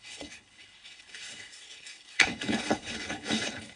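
Wooden battens being handled and dry-fitted: a few light clicks, then a little past halfway a scraping rub of wood sliding against wood for over a second, and a sharp knock near the end.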